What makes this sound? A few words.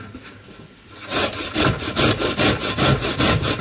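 grater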